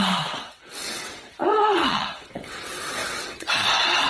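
A woman's breathy gasps and wordless vocal exclamations: one falling in pitch at the start, a longer one about one and a half seconds in that rises and falls, and a sharp breathy gasp near the end.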